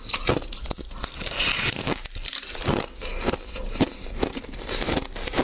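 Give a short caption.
White freezer frost ice being bitten and chewed, close-miked: a continuous run of crisp crunches and crackles.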